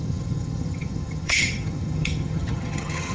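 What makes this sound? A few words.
click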